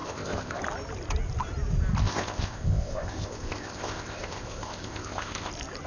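Kayak paddle strokes on calm sea water: the blades dip in and water drips and trickles off them in many small splashes, with a few heavier low bumps about one to two and a half seconds in.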